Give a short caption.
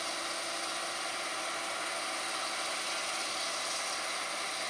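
Claas Lexion 660 combine harvester at work cutting barley: engine and threshing machinery running loud and steady, with a constant whine over the drone.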